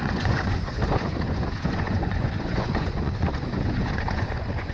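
Wind buffeting the camera microphone over the rumble of mountain bike tyres running fast on a dirt forest trail, with frequent short knocks and rattles from the bike going over bumps. It gets a little quieter near the end.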